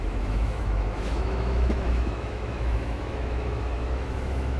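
Isuzu NPS 4x4 truck's diesel engine running under way, heard from inside the cab as a steady low rumble, with one sharp knock about two seconds in.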